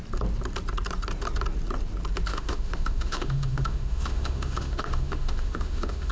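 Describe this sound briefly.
Wooden stirring stick mixing resin in a plastic mixing cup, a fast, continuous run of light clicks and scrapes against the cup wall.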